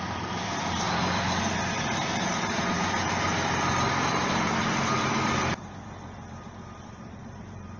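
Diesel engine of a semi tractor-trailer running loud and close as the truck manoeuvres. About two-thirds of the way through the sound drops off abruptly and the engine goes on much quieter, farther away.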